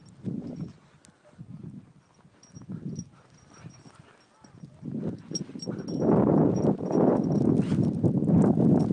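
Dogs running in snow: muffled paw-falls and scuffling, at first a few separate bursts, then a dense, rapid patter from about four and a half seconds in.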